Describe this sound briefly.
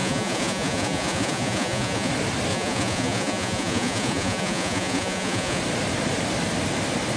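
Steady, loud rushing of a broad waterfall pouring over a rock ledge into a churning river pool, an even hiss with no break.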